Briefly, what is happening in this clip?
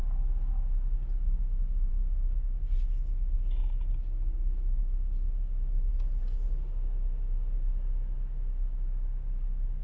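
Steady low rumble of a car driving slowly in city traffic, heard from inside the cabin.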